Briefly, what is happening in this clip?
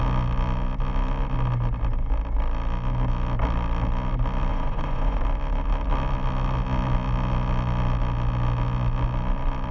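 Quad bike engine running steadily while riding along a dirt track, heard close up from the bike, its note shifting a little with the throttle a few times.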